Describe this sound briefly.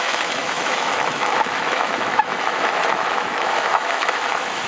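Jeep Wrangler LJ Unlimited Rubicon's front suspension and steering linkage rattling under steady road and tyre noise while driving, heard from beneath the vehicle beside the front wheel, as the front end shakes in death wobble.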